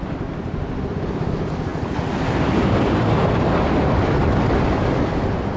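A rush of wind and water noise that swells to a peak about two and a half to three and a half seconds in, then eases off.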